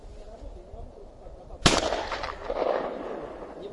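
A single shotgun shot at a clay target about two seconds in, its report echoing and dying away over about a second and a half.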